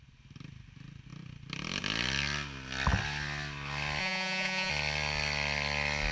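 Kawasaki KLX 150BF dirt bike's single-cylinder four-stroke engine pulling under load on a slippery muddy climb. It is low at first, revs up about two seconds in, and is then held at steady high revs. A sharp knock comes about three seconds in.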